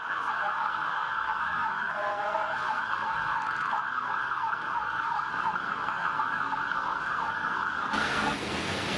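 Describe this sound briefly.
Siren of a London Fire Brigade Mercedes Econic aerial ladder truck on yelp, sweeping rapidly up and down.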